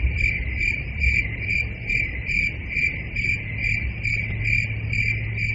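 Cricket chirping steadily at night, about two and a half high-pitched chirps a second, stopping shortly before the end.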